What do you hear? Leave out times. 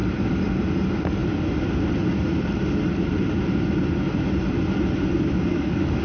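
Jet airliner cabin noise.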